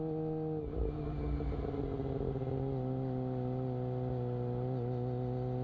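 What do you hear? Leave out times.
Kawasaki Ninja ZX-25R's inline-four engine through an Akrapovic exhaust, under way.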